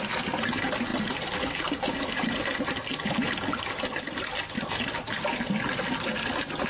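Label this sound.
running water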